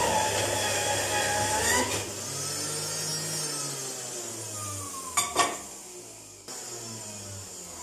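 Electric centrifugal juicer juicing orange pieces as they are pushed down the chute, its motor running loudly. About two seconds in it drops in level and its hum slides down in pitch. A short knock comes about five and a half seconds in.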